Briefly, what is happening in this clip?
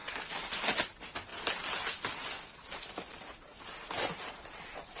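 Paper and plastic packaging rustling and crinkling as a cardboard shipping box is handled and opened with scissors, with scattered soft clicks and scrapes.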